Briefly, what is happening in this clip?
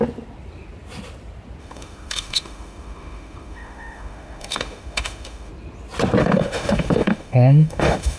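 Small birds chirping faintly over quiet outdoor air.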